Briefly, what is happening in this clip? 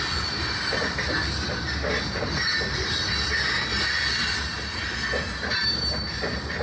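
Freight train of loaded centerbeam lumber flatcars rolling slowly past, its wheels squealing on the rails in a steady high squeal over a rumble, with a few sharp knocks.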